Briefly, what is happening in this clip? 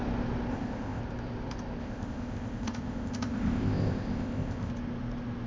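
MacBook Pro laptop keyboard being typed on: scattered key clicks, a few at a time with pauses between, over a steady background hum and hiss.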